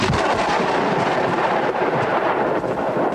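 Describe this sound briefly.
Thunder from a close lightning strike: a sharp crack.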